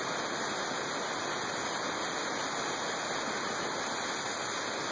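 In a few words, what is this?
air nozzle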